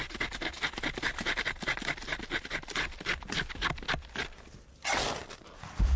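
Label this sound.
campfire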